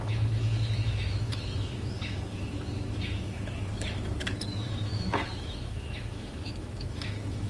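Small birds chirping repeatedly in the background over a low steady hum, with one sharp click about four and a half seconds in.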